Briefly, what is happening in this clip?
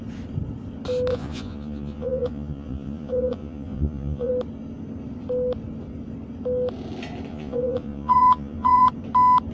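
Satellite-finder phone app's guidance beeps.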